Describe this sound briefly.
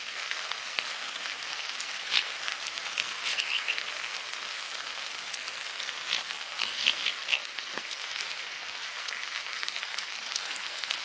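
Steady patter of rain falling on lake water, with short splashy clicks scattered through it.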